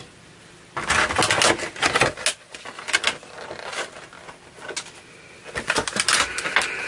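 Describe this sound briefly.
A small white product box and its packaging being handled and opened by hand.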